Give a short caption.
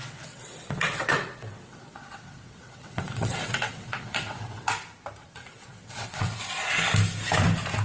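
Irregular clicks and knocks of hands handling a plastic router case, its DC power plug and multimeter test leads on a workbench, as the router is turned over and set down.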